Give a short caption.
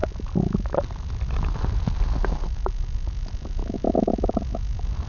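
A human stomach growling and gurgling from an upset stomach: a low rumble under a string of short gurgles and squeaks.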